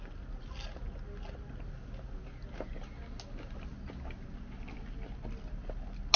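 Two wine glasses clinked together in a toast: one bright clink near the end that rings on briefly at several clear pitches. Before it, a few faint scattered clicks.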